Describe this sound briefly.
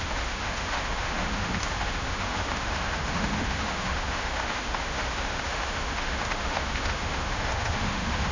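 Steady rain falling on several kinds of surfaces, with countless individual drops ticking sharply through the hiss and a few slightly louder drop hits.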